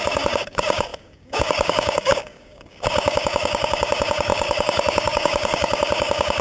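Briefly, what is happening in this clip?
Cyma AK74M airsoft electric gun firing long full-auto bursts: a fast rattle of the gearbox cycling over a steady motor whine.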